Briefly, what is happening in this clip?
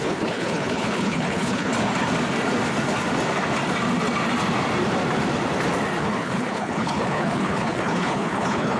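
Steam locomotives of the FS Gr. 740 class working a train.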